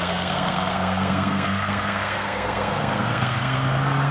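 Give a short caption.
Scania R500 truck's V8 diesel engine pulling away and accelerating through the gears: the engine note climbs, drops back at each shift and climbs again, over steady road and tyre noise.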